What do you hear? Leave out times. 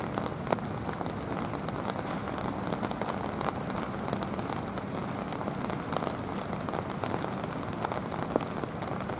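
Rain pattering: a steady hiss with many small ticks.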